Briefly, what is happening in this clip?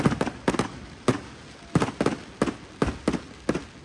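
Fireworks display.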